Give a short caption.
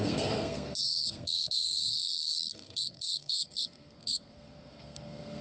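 A cicada giving harsh, high-pitched buzzing squawks in rapid pulses while fingers handle it, the disturbed-insect distress call. There are two bouts.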